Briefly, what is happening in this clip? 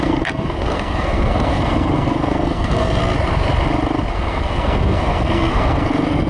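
Off-road dirt bike engine running along a trail, its note rising and falling as the throttle is worked, with a low rumble underneath and a few sharp knocks and clatter from the bike over the ground.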